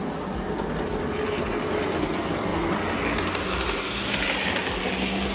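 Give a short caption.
A freshly serviced vintage Lima HO-scale BR 151 model locomotive runs along the layout track on a test run, its ringfield motor humming steadily under the noise of its wheels on the rails.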